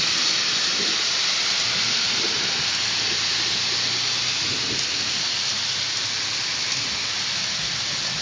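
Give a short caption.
Heavy rain pouring steadily.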